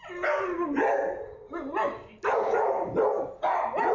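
Beagle-type dog barking repeatedly: about six loud barks in quick succession, some of them drawn out.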